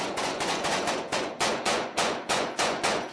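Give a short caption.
Rapid gunfire.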